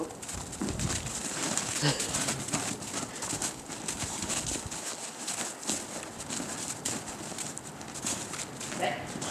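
Footsteps crunching in packed snow, an irregular series of short crunches as a person and a dog move about. A short voice-like sound is heard right at the start.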